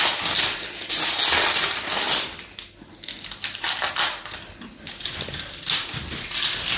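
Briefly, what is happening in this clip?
Stiff wrapping crinkling and tearing as it is pulled off a new-in-wrap Lee Enfield No. 4 Mk 2 rifle, in uneven spells of rustling and crackling.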